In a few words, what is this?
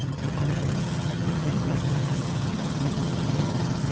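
tractor engine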